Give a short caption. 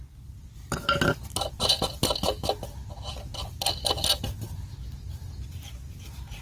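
Metal hand tools clinking and knocking: four sharp taps.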